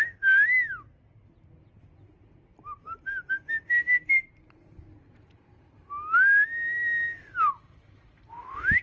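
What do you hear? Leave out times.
A person whistling a tune of swooping rising and falling notes.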